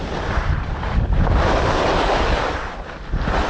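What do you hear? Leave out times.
Skis scraping and hissing over packed snow, rising and falling in swells with each turn, over a steady rumble of wind buffeting the microphone.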